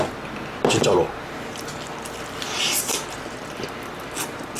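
Close-miked eating: a wet squish as sauce-coated fried chicken is bitten into and chewed, followed by a few small mouth clicks.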